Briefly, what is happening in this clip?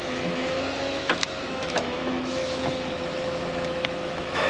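Volvo 220E tracked excavator's diesel engine running steadily as it digs and swings, with occasional sharp knocks and clatter from the bucket and debris.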